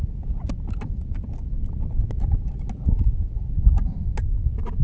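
Small irregular clicks and taps of a tin can and thin wooden sticks being handled and fitted together, with a cluster of louder clicks near the end, over a steady low rumble of wind on the microphone.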